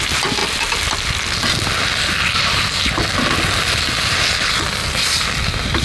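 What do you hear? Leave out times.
A thick block of wagyu rump beef sizzling steadily in a hot oiled frying pan over a wood fire.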